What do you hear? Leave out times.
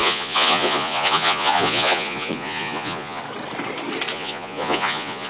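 Hooked spotted mackerel thrashing at the water's surface alongside the boat.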